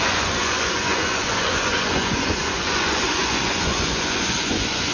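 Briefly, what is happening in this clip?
Rail grinding train URR-112-5A grinding the rails as it rolls past: a loud, steady hiss with a low rumble underneath.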